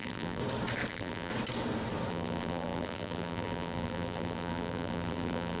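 Someone eating a cinnamon roll: a few soft clicks and squishy bites in the first couple of seconds, then only a steady low background hum.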